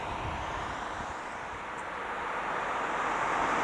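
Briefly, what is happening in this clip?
A car driving past.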